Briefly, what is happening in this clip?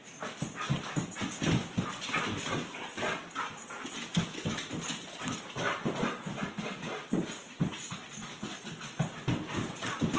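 A chocolate Labrador's claws clicking and paws scrabbling on a hardwood floor as she runs around, a quick, irregular patter of clicks and knocks.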